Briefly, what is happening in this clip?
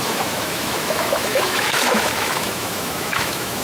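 Pond water splashing and dripping as a wet fishing net is hauled up out of the water by hand, with several irregular splashes.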